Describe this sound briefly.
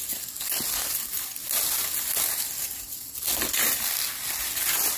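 Insects calling.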